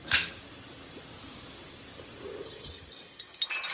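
A single sharp metallic clink with a short ringing tail, a third of a second in: a metal lighter snapping shut after lighting up. Near the end, high glassy tinkling sounds start up.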